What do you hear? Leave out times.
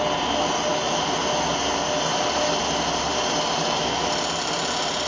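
Small turret lathe: two sharp knocks as it is set.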